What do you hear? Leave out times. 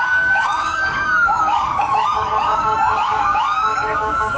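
Several emergency-vehicle sirens sounding together, overlapping slow wails and fast yelps.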